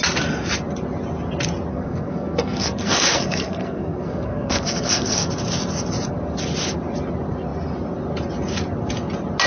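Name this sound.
hand tools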